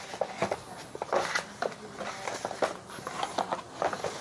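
Paper insert cards and a cardboard thermostat box being handled: a string of short, irregular rustles and light taps.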